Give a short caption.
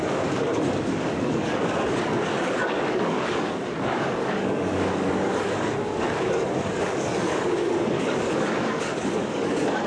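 Freight train rolling past loud and steady, its boxcars and lumber-loaded centerbeam flatcars clattering over the rail joints.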